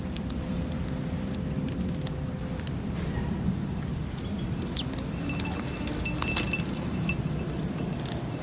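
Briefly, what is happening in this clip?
House sparrows pecking seed from a ceramic bowl: scattered light clicks and clinks of beaks on the bowl.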